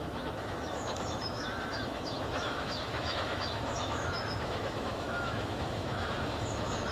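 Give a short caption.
Bulleid light Pacific steam locomotive approaching with its train, a low steady rumble, under birds calling.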